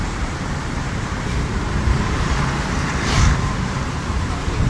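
Street traffic noise with wind buffeting the phone's microphone, a steady low rumble; a brief hiss rises about three seconds in.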